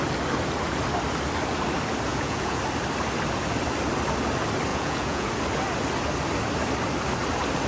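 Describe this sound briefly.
Steady rushing noise of flowing water.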